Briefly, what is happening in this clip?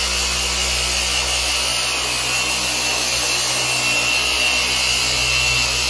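RUPES dual-action polisher running steadily with a foam pad on car paint, with a constant whine over a low hum.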